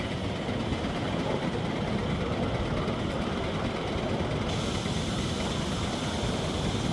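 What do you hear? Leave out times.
5-inch gauge live-steam 15xx 'Speedy' pannier tank locomotive running along the track: a steady mix of engine and wheel noise with steam hissing.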